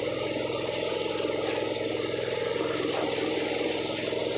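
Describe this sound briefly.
Small engine of a half-track riding lawn mower running steadily as it pulls a moldboard plow through soil.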